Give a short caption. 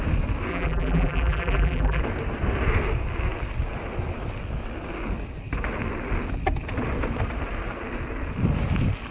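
Wind buffeting the camera microphone as a mountain bike rolls fast down a gravel trail, tyres crunching over the loose surface, with a few knocks from bumps.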